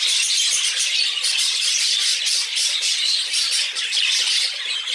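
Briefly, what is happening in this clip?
Budgerigar chatter: a continuous, dense warble of chirps and squawks.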